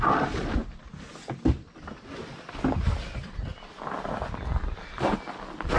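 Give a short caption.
Footsteps on gravel and the handling of a cardboard box of tiles being carried and set down.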